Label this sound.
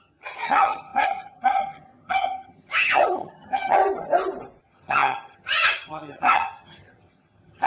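dog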